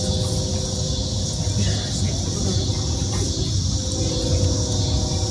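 Steady high-pitched chirring of insects over a low background rumble, with faint voices of an outdoor audience.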